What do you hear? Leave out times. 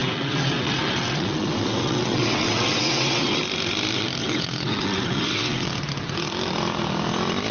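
Small quad bike's engine revving, its pitch rising and falling with the throttle as it rides a dirt course.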